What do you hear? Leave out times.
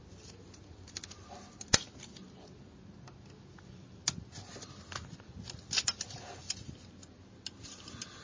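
Scattered sharp metallic clicks and clinks of pliers working the hose clips and fittings on a diesel engine's tandem pump, with the engine switched off.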